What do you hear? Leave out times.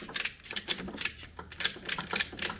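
Retractable ratchet strap being cranked tight.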